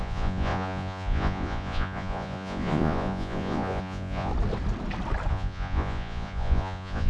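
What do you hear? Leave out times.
Paddles of a racing tandem canoe stroking through the water, with wind buffeting the microphone and snatches of voices.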